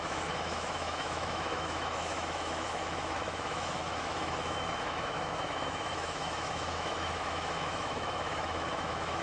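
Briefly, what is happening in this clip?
Airbus NH90 TTH military helicopter running on the ground with its rotors turning: a steady high turbine whine over the rotor noise, unchanging throughout.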